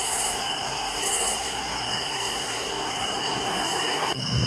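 Night chorus of crickets and other insects: a steady high trilling with a faint pulse about once a second. Near the end it cuts abruptly to a low steady rumble.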